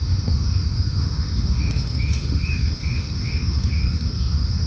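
Insects trilling in a steady, high-pitched drone, over a low rumble. A short run of about six even chirping notes comes in the middle.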